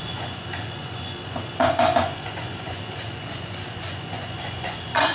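Wooden rolling board knocking against the rim of a steel mixer-grinder jar while crushed black pepper is scraped off it into the jar: a pair of sharp knocks about one and a half seconds in and a louder clatter near the end.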